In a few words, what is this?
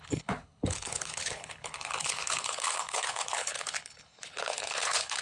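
paper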